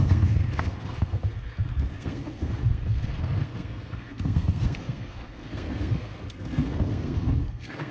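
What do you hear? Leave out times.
Canoe paddled upstream against a river current.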